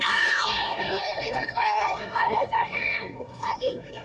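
A crowd of people close by shouting and yelling over one another in high, excited voices, with no clear words.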